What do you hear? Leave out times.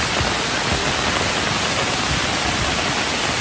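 Steady rushing noise of a muddy flash-flood torrent running down a street.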